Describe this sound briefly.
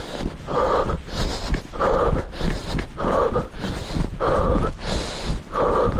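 A man breathing hard.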